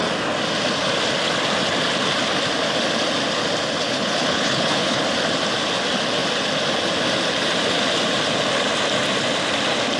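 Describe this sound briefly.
A steady rushing noise.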